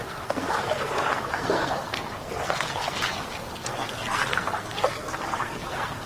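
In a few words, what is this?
waves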